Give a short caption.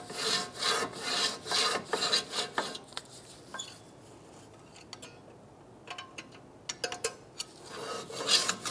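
Metal scraping and clicking in two stretches, as the 2012 Subaru Impreza's parking brake star-wheel adjuster is backed off a few clicks through the rear rotor's access hole and the rotor is turned by hand. The parking brake shoes rub inside the rotor's drum.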